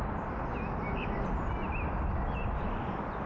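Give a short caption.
Open-air ambience.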